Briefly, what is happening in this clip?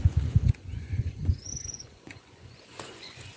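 Open-country ambience.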